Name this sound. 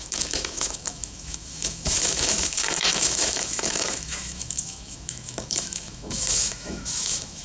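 plastic wrap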